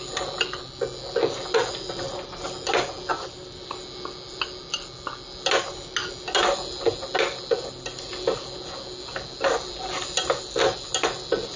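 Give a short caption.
Diced pumpkin frying in hot oil in a non-stick pan with a faint sizzle, stirred with a wooden spatula that knocks and scrapes against the pan in irregular clicks.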